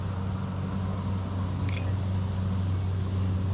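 An engine running steadily at low revs, an even low hum.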